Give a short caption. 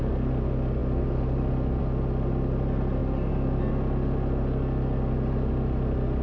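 Engine of a Tracker Off Road 700 ATV running steadily while riding, a constant drone that holds the same pitch and level throughout.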